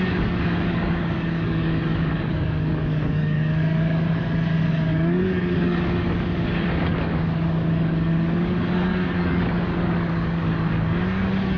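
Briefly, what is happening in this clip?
Snowmobile engine running under way as the sled travels along a packed trail, its pitch stepping up and dropping back several times with changes of throttle.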